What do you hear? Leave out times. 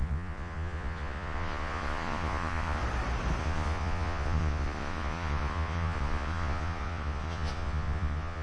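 Wind rushing over the microphone of a bike-mounted action camera as it rides along, a steady low rumble, with cars passing on the road alongside.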